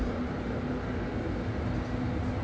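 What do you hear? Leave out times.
Steady interior rumble of an articulated city bus, a low drone with a constant hum running under it.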